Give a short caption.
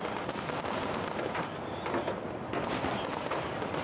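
Aerial fireworks shells bursting one after another, bangs overlapping with dense crackling of the stars.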